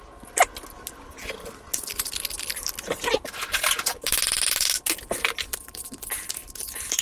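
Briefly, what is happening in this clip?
Scattered clicks, knocks and scrapes of a glass jar and its stuck metal screw lid being gripped, twisted and worked at with a tool.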